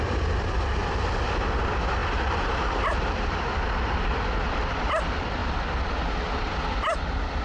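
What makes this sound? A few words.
airplane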